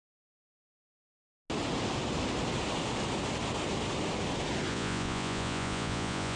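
Waterfall and the white-water stream below it rushing over rocks: a steady, loud rush of water that starts suddenly about one and a half seconds in, after dead silence.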